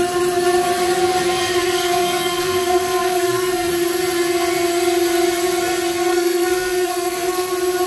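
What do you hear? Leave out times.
Bilevel passenger train cars passing close by.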